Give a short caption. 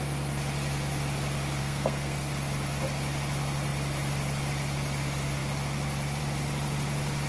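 Band sawmill running steadily without cutting: a constant machine hum with a strong low drone.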